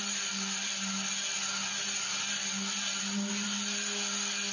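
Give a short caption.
Electric palm sander running steadily with a constant hum, its pad scouring the metal tailgate of a pickup to smooth down old body filler before painting.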